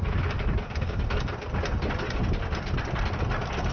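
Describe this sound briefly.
Roller coaster car climbing its chain lift hill.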